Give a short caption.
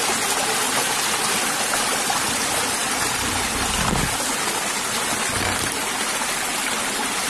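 Small stream rushing and splashing over a little drop in a narrow ditch, a steady rush of water.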